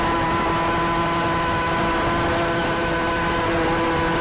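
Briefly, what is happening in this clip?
Go-Ped GSR25 scooter's small two-stroke engine, fitted with a new exhaust pipe, running at a steady high pitch under throttle as the scooter cruises.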